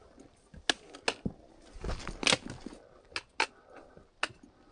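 Footsteps over a rocky trail: irregular sharp clicks and knocks, about seven in five seconds, with softer crunching between them.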